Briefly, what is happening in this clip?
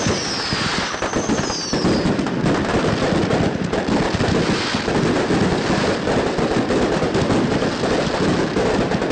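Finale barrage of 1.3G display fireworks: aerial shells bursting in rapid, continuous succession, very loud.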